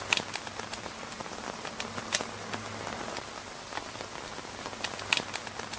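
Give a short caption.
Steady rain pattering on a tent roof.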